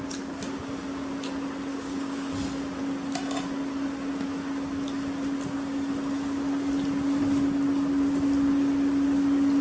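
A steady machine hum with one droning tone, growing slowly louder, with a few faint clicks over it.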